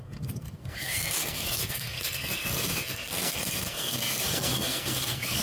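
String trimmer cutting long grass, starting about a second in: a whine that wavers in pitch as the line meets the grass, with scattered sharp ticks of the line striking stems and debris.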